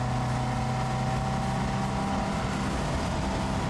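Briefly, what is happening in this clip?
Triumph Dolomite Sprint's 2.0-litre slant-four engine pulling hard on track, heard from inside the cabin. Its pitch steps down and back up several times as the revs change through the lap.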